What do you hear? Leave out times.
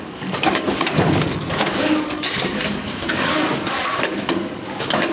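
Automatic double-loop wire punching and forming machine running: a constant run of sharp mechanical clicks and clacks.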